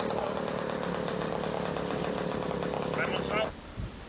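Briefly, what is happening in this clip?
Small combustion engine of a model tractor running steadily with a fast, buzzing note.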